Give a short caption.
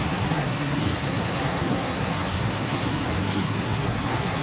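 ABS/HIPS plastic sheet extrusion line running: steady machinery noise with a steady hum.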